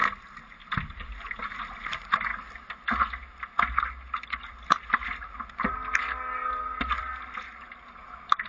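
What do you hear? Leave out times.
Lake water washing and splashing around a surfboard, with wind buffeting a microphone on the board.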